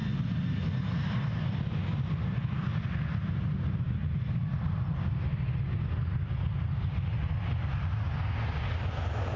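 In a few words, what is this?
jet engine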